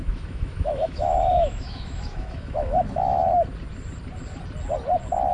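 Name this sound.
dove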